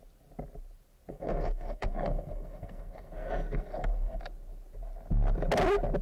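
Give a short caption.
Underwater sound picked up by a camera mounted on a speargun: irregular clicks and knocks as the gun and the freediver move against rock, over a low rumble of water.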